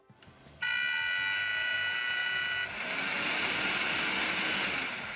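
12 V blower fan driven by PWM from a 3D printer mainboard MOSFET. About half a second in it starts at around 40% power with a high whine of several steady tones. About two seconds later it jumps to full power, a steady rush of air, and near the end it is switched off and spins down.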